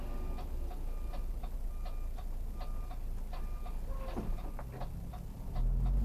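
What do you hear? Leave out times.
A bus's turn-signal indicator ticking with an even tick-tock over a steady low engine hum.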